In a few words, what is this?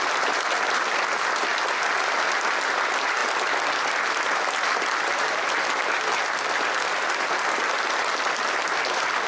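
applause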